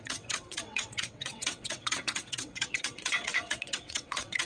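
Metal fork beating raw eggs in a stainless steel bowl: a rapid, even clicking of the fork against the bowl, about six strokes a second.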